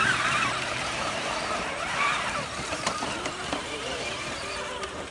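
Electric motors and gearboxes of RC rock crawlers whining as they climb over rocks, the pitch wavering with the throttle, with tyres scrabbling on stone. The sound cuts off suddenly near the end.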